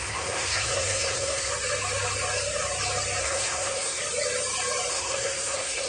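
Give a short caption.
Seawater streaming and dripping off a freshly hauled-out yacht hull crusted with barnacles, a steady rush of water with fine drips.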